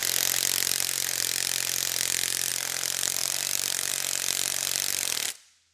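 Cordless impact driver running steadily, spinning a socket on a bolt to draw up and bulge a rivet nut (nutsert); it stops abruptly near the end.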